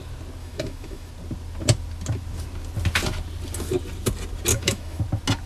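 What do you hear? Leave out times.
Screwdriver loosening metal hose clamps on the hoses of a Lectrasan marine toilet treatment unit: irregular small metallic clicks, scrapes and knocks, over a steady low hum.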